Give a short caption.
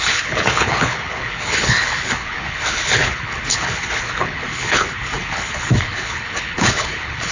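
Paper sticker-book pages and sticker sheets being flipped and handled: intermittent light rustling with scattered soft taps.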